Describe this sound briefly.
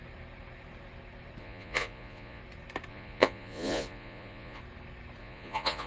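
Makeup containers and tools being handled on a tabletop.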